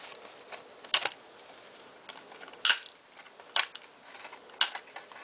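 Wire cutters snipping through chicken wire, a sharp click at each cut, about one snip a second.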